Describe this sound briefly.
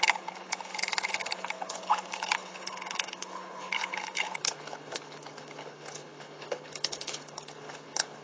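Automatic transmission sump pan being worked up into place against the gearbox and its small bolts started by hand: scattered light clicks, taps and metallic rattles at irregular intervals, over a faint steady hum.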